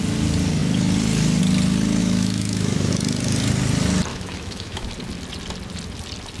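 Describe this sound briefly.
Batter-coated banana fritters deep-frying in a wok of hot oil.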